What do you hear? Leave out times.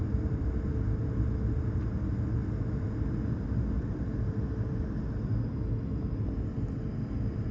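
Jet airliner cabin noise while taxiing.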